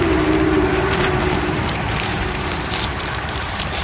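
Steady rumble of nearby highway traffic, with one vehicle's hum fading away over the first two seconds. Scattered clicks and rustles of a shipping package being handled one-handed.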